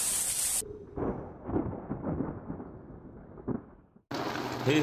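Rolling thunder with several sharp cracks, muffled and fading away over about three seconds. Before it, a loud hissing rush of rain and water cuts off suddenly under a second in, and heavy rain hiss starts again near the end.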